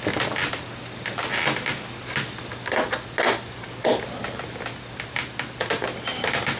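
Small screwdriver turning the screws that hold plastic wing struts to an RC plane's wing: a scattering of light, irregular clicks and ticks as the tip works in the screw heads.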